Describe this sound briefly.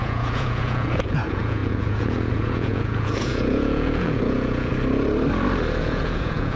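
Single-cylinder dual-sport motorcycle engine running under way on a dirt forest road, its pitch shifting with the throttle, over a steady rush of noise, with a few sharp clicks.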